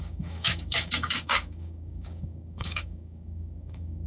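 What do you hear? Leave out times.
Small plastic building bricks clicking and rattling as they are handled and pressed into place.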